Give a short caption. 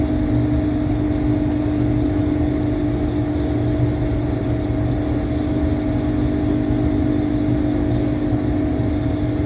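Steady running noise inside a moving passenger train carriage: a low rumble with a constant hum over it.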